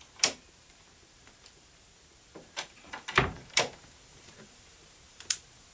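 A handful of sharp knocks and clicks spaced unevenly, the loudest a dull thump about three and a half seconds in.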